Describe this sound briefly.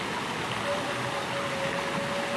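Steady rushing spray of a floating lake aerator fountain.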